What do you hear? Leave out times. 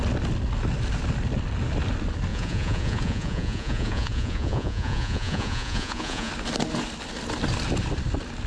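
Wind buffeting the microphone of a camera riding along on a bicycle, a continuous low rumble, with scattered rattles and knocks from the bike going over a rough surface.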